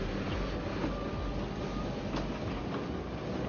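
Heavy machinery running: a steady mechanical rumble and clatter, with a couple of sharp knocks.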